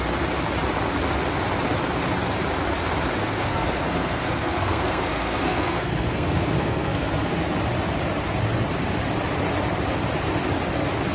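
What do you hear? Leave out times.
Heavy rain falling steadily, an even rushing hiss.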